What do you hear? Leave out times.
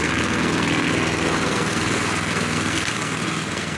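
Walk-behind lawn mower's petrol engine running steadily under load, its tone and level shifting abruptly a few times.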